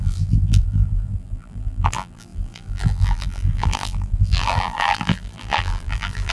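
Hobby knife and hands working packing tape wrapped around a lipo battery pack: scratchy crackling of the tape with scattered clicks, a longer scraping stretch past the middle and one sharp click about five and a half seconds in, over a low rumble.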